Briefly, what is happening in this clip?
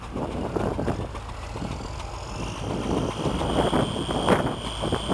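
Diesel tractor engines working under load while pulling ploughs through stubble, a steady heavy running sound with knocks and rattles.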